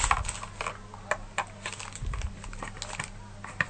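Irregular light clicks and taps of a long screwdriver working against the plastic handle of a new Wipro electric iron as the handle screws are taken out.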